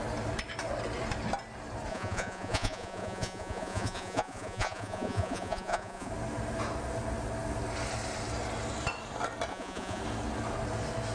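Stainless steel saucepans and a strainer clinking and knocking on the stove as hot red fruit caramel is strained and poured onto fresh berries, with a soft sizzle and a steady hum underneath.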